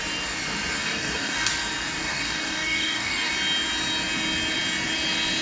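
The wood-fired oven's electric forced-air blower (its 'dragon's breath' air system) running steadily, a constant rush of air with a faint whine in it. It is blowing oxygen up into a freshly lit firelighter-and-kindling fire to get it going fast. A single sharp click comes a little under one and a half seconds in.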